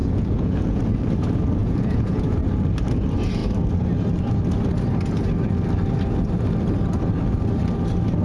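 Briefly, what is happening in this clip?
Cabin noise of an Airbus A320 with CFM56 engines rolling out along the runway just after touchdown, spoilers raised: a loud, steady rumble from the engines and the wheels on the runway.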